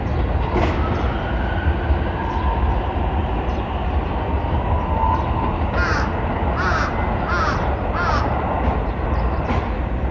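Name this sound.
crow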